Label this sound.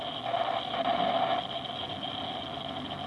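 freight train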